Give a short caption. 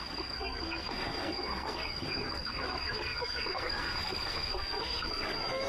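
A large flock of free-range chickens clucking and calling over one another.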